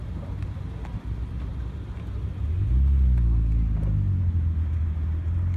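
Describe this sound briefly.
A lowered Audi Sportback pulling away slowly past the listener.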